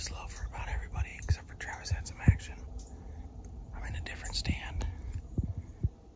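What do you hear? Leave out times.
A man whispering in short phrases over a steady low rumble.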